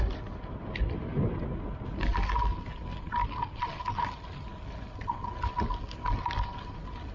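Irregular knocks and rattles from riding over bumpy ground, in clusters of quick clacks, over a faint steady high tone and a low rumble.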